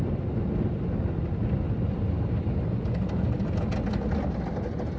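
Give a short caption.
Tunnel car wash machinery heard from inside the car's cabin: a steady low rumble of equipment and water while foam is applied over the windshield.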